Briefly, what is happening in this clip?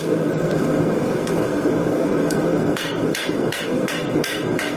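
Hand hammer striking red-hot 1080 high-carbon steel on an anvil while forging a knife blade.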